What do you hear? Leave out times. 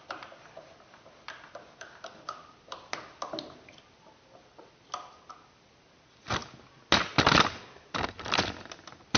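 Scattered sharp metallic clicks and clinks of a hex key being fitted into and turned in a motorcycle's front wheel axle.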